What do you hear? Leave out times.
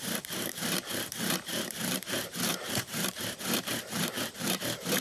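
Bow drill worked for a friction fire.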